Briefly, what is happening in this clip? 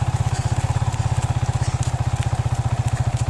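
Small motorcycle engine running steadily at low speed, a constant low drone with no revving.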